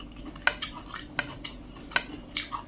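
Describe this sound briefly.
Metal spoon scraping and tapping on a ceramic plate as a dry chili-salt-and-sugar dip is stirred, giving a scatter of light clicks.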